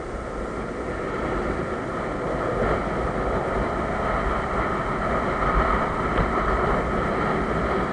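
Longboard wheels rolling fast over asphalt, a steady rumble and hum with wind buffeting the microphone, growing gradually louder as speed builds on the downhill.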